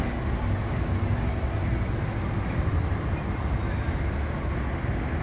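Street traffic: cars driving along a multi-lane road, giving a steady rumble of engines and tyres.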